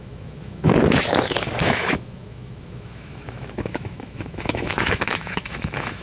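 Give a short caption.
Clear plastic packaging crinkling and rustling as it is handled and opened, in uneven bursts.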